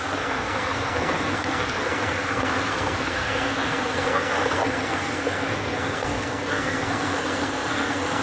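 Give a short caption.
Steady rushing wind noise on the microphone of a bicycle-mounted camera climbing a steep mountain road, with a faint steady hum underneath.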